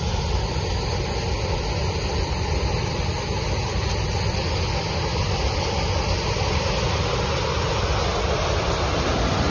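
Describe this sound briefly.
Turbulent white water rushing steadily through a concrete channel, a continuous even rush with no break.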